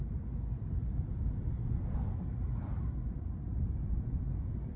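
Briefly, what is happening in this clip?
A car driving along: steady low road and engine rumble.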